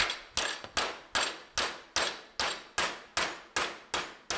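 Hammer striking steel bracket stock, a steady run of about a dozen sharp blows, roughly two and a half a second, each ringing briefly, the metal being hammered into shape for a fender skirt mounting bracket.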